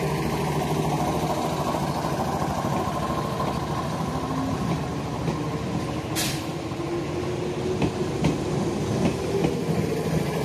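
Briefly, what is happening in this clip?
381 series electric train running beside the platform with a steady mechanical hum.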